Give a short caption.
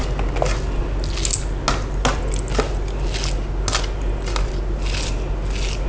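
Close-up eating sounds: a person chewing and biting through mouthfuls of hand-mixed rice and fried spiny gourd, with many short wet clicks and crunches. A steady low hum runs underneath.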